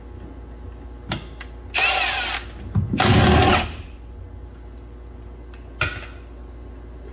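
Milwaukee Fuel brushless cordless ratchet spinning in two short runs about two and three seconds in, the second louder, backing out the differential bearing cap bolts. A sharp metallic click about six seconds in.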